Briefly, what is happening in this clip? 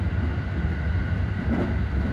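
JR Central 313 series electric train running at speed, heard inside its leading car: a steady rumble of wheels on rail with a faint steady whine, and a couple of sharp clicks.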